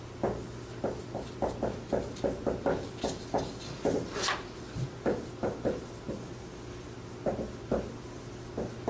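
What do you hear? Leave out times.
Marker writing on a whiteboard: a quick run of short squeaks and scratches, one per stroke of the handwriting.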